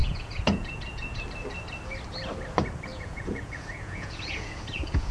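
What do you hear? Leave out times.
Birds chirping and whistling.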